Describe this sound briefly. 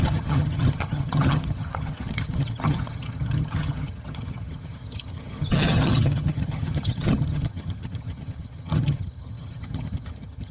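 Mountain bike riding over a rough, stony trail: a steady low rumble from the tyres with irregular knocks and rattles as the bike jolts over bumps.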